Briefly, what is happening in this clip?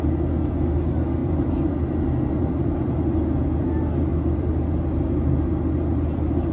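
Steady cabin noise of a Boeing 737-800 jet airliner in flight: engine and airflow noise, heaviest in the low range, with no breaks.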